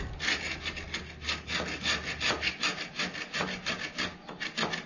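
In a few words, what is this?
paint scraper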